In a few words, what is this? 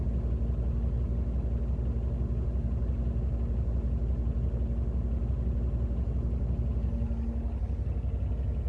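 bulldozer engine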